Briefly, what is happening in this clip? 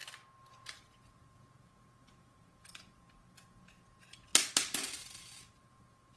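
Hard plastic and metal parts of a foam-dart blaster being handled on a wooden workbench: a few light clicks and knocks.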